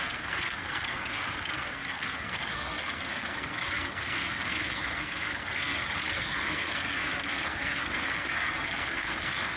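Steady din of a large northern gannet colony: many birds calling at once, blending into one continuous chorus.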